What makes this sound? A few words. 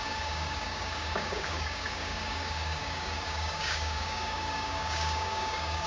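blower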